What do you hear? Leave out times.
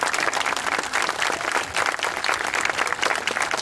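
Crowd applauding: dense, steady clapping from many spectators.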